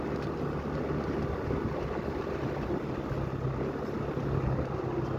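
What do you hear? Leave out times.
A vehicle engine running steadily while moving along a road, a low drone with road noise.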